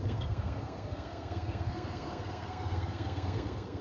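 Motorcycle engine running steadily at low speed, heard from on the bike, with a low, even thrum.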